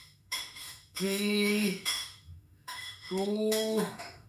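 Speech only: a man counting aloud slowly, two drawn-out counts about two seconds apart.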